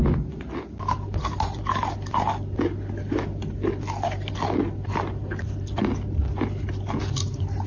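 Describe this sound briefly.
Chalk mixed into wet clay paste being bitten and chewed close to the microphone: a dense, irregular run of wet crunches and chewing.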